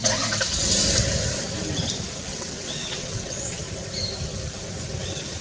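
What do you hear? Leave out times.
Outdoor ambience.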